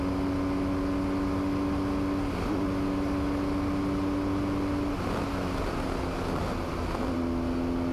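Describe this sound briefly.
BMW GS Adventure motorcycle engine accelerating hard up through the gears.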